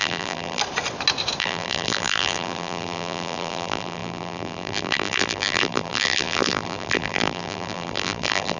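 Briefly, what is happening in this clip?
Irregular sharp clicks, clinks and rattles of hands working the plastic spark plug connectors and ignition leads on a Mercedes M112 engine, in several clusters.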